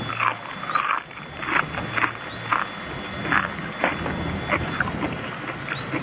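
Crunching of a crisp batter-fried leaf being bitten and chewed close to the microphone, about two crisp crunches a second that thin out after about five seconds.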